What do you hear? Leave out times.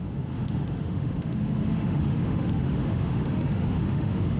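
Steady low roar of jet engines and rushing air heard inside a JetBlue airliner's cabin, with a faint steady hum.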